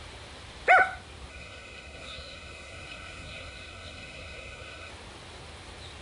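A Chihuahua gives a single short, high yip about a second in, with faint high bird-like chirps in the background.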